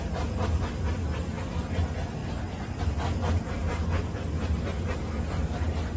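Small handheld butane torch flame burning steadily with a hiss and a low rumble as it is passed over a wet acrylic pour to pop air bubbles in the paint.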